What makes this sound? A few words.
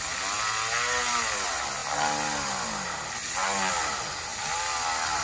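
rotary tool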